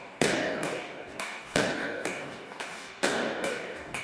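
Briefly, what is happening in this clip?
Pickleball rally against a wall with a Six Zero paddle.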